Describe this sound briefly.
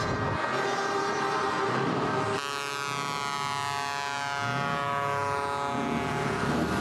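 Truck air horns sounding in long, sustained blasts over the running of heavy truck engines as the trucks drive past.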